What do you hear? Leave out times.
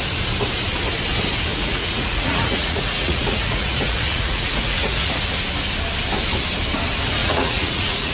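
Steady hiss and rumble from steam locomotive 5917's cab, with a few faint knocks.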